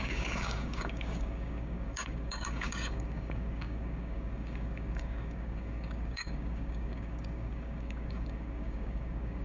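Eating at a table: a quick run of about five sharp clicks and taps, like a utensil on a dish, a couple of seconds in, and one more sharp click a few seconds later, over a low steady hum.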